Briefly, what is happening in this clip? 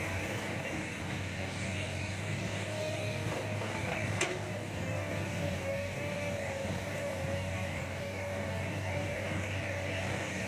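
Diesel engines of a hydraulic excavator and an idling dump truck running steadily with a low drone while the excavator loads soil into the truck.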